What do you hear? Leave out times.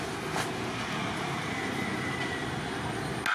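Steel plough disc being worked at a charcoal barrel forge: clatter and scraping as it is handled.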